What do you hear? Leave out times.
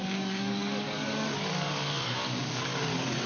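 2000cc stock car cross race cars' engines revving hard and easing off over and over as they race through the turns.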